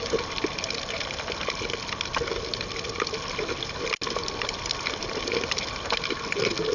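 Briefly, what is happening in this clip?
Underwater sound picked up by a camera on a coral reef.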